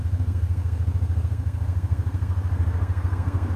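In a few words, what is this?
mechanical hum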